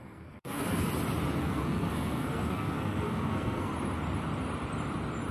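Steady city street traffic noise from passing cars, starting abruptly about half a second in after a brief quiet hush.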